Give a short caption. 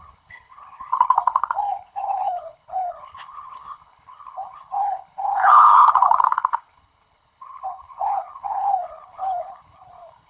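Zebra dove (perkutut) singing. Soft rolling coos lead into a run of short, clipped notes, and each phrase ends in a louder, drawn-out coo.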